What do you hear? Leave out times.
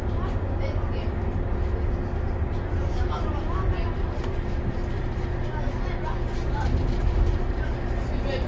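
Inside a city bus cruising on a highway.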